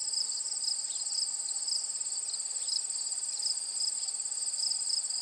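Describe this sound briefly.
Steady outdoor insect chorus: a continuous high-pitched trilling at two pitches, one with a fine rapid pulse, unbroken throughout.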